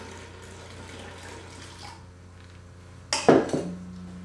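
Water being poured from a stainless steel bowl into a stainless stockpot, running for about two seconds and then stopping. About three seconds in there is a sharp metallic clank as the bowl is set down.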